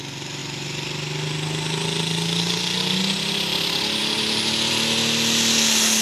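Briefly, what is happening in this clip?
Modified John Deere 4320 pulling tractor's 466-cubic-inch diesel at full throttle pulling the sled.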